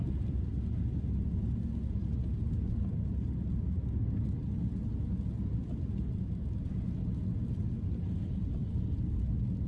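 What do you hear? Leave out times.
Car driving along a wet road, heard from inside the cabin: a steady low rumble of engine and tyre noise.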